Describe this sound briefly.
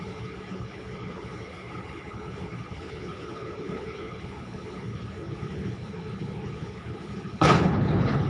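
Steady machinery hum.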